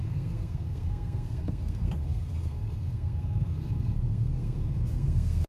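Car driving, heard from inside the cabin: a steady low rumble of engine and road noise. It cuts off suddenly near the end.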